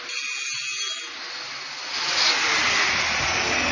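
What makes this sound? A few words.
angle grinder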